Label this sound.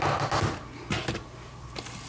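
spoon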